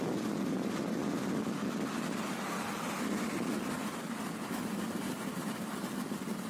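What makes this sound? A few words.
car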